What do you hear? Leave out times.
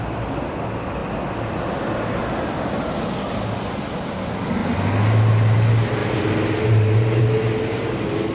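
Diesel bus engines running and moving off.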